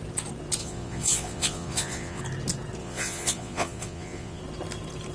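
A person chewing a mouthful of fish head in curry: scattered soft, wet mouth smacks and clicks, with one sharper smack about a second in.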